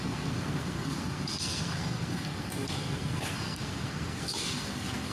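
Outdoor background noise: a steady low rumble with scattered faint clicks and ticks, a short high rustle about a second in, and a sharper noise about four seconds in.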